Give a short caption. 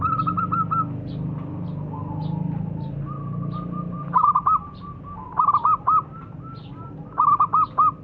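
Zebra dove (perkutut) cooing its rhythmic call over and over.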